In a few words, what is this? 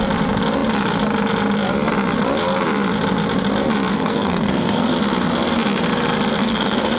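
motorcycle engine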